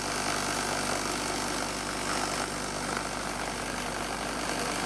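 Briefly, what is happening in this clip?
Old bench grinder with a steel plate bolted off-centre on its shaft, running as a concrete vibrator: a loud, steady hum as the unbalanced weight shakes a mould of wet concrete to drive out the air.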